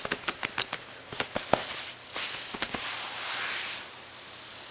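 A cat's mouth clicking quickly and unevenly as it licks and mouths at the bedsheet close up, followed by a soft rustle of the sheet after about three seconds.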